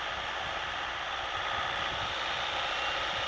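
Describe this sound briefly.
Steady road and tyre noise heard inside the cabin of a Citroën Nemo van cruising at about 80 km/h in fifth gear on a wet road, over the low hum of its 1.3 Multijet four-cylinder turbodiesel.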